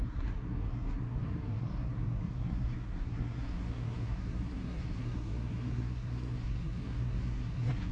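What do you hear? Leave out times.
Mazda ND Roadster driving: a steady low engine hum over tyre and road noise.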